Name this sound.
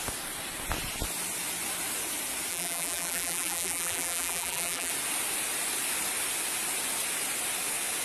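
floodwater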